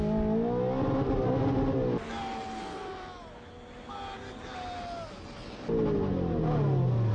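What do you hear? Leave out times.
Honda CRX's swapped H22 four-cylinder engine heard from inside the cabin on a drag-strip pass.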